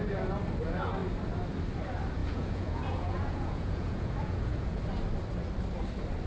竹圍市場, Tamsui Dist., New Taipei City - Traditional markets
New Taipei City, Taiwan